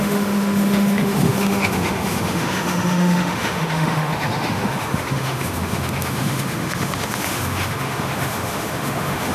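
Rottweiler puppy panting, with a low steady hum in the first few seconds and a few sharp clicks about seven seconds in.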